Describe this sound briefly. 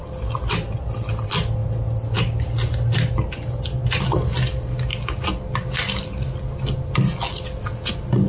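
Hands squishing and kneading thick slime loaded with foam beads: irregular sticky crackles and pops, some sharp and loud.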